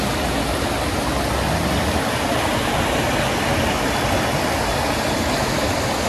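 Shallow mountain stream running over rocks: a steady hiss of flowing water.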